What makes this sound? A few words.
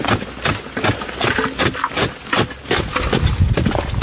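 knocking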